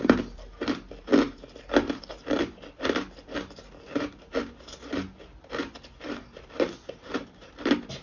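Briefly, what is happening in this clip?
A person chewing mouthfuls of hard clear ice.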